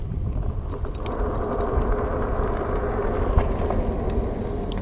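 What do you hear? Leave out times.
Super73 ZX electric bike being ridden: wind on the handlebar microphone and tyre rumble, with the electric motor's whine rising and falling in pitch.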